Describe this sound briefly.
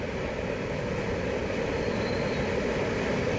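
Floodwater splashing and rushing around vehicles driving through a flooded street, with a low engine hum underneath.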